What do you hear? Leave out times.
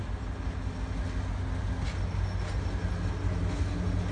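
Passing train: a few sharp clicks of wheels over rail joints early on.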